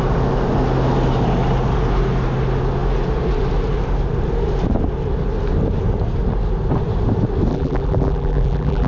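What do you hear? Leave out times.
Wind buffeting the microphone while riding, a steady low rumble.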